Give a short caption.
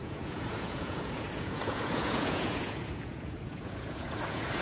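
Rushing water of a high, fast-flowing river in flood, with wind buffeting the microphone.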